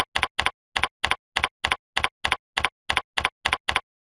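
Computer keyboard typing: evenly paced key clicks, each a quick double tap, about four a second, stopping a little before the end.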